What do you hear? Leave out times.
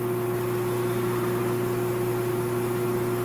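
A 15-inch metal lathe running steadily with an even mechanical hum while a carbide radius cutter takes a light skim cut on the rounded end of the work.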